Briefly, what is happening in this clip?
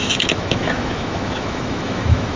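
A few faint small clicks and taps from hands handling a leaf-shutter lens on a shutter tester, over a low steady hiss.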